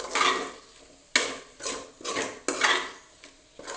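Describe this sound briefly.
A steel spoon stirring eggplant curry in a stainless-steel pot, with repeated irregular scrapes and clinks of metal on metal as the spices are mixed in.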